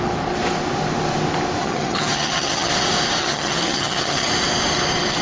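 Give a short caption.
Steady hum of pork processing-plant machinery.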